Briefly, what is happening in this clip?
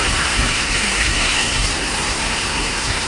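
Steady rushing of running water.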